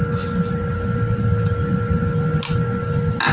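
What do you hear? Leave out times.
Cardboard hard-drive retail box being turned over and picked at to open its sticker-sealed flap: scattered small clicks and taps.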